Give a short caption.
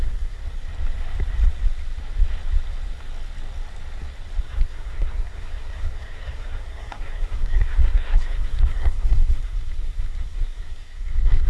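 Low, gusty rumble of wind buffeting the microphone, with a few faint clicks scattered through it.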